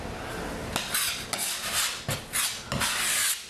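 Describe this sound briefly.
Putty knife scraping spackling paste over the countersunk screw holes of an MDF panel, in short, irregular strokes, with a few sharp clicks between them.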